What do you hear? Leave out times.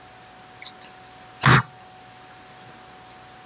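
Baseball trading cards being handled: a few faint clicks and ticks.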